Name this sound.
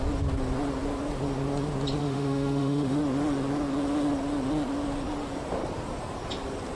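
insect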